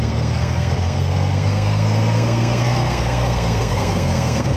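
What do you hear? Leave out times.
Tyre roar and engine of a Nissan truck heard from under its rear axle while driving.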